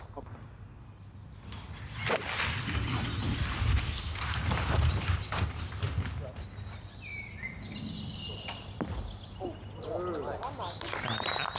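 A golf club striking the ball on a 182-yard approach shot: one sharp crack about two seconds in, followed by faint outdoor background.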